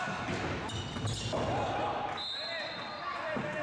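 Players and spectators shouting in a sports hall during an indoor hockey penalty corner, after a sharp knock right at the start. A referee's whistle sounds once, briefly, about two and a half seconds in.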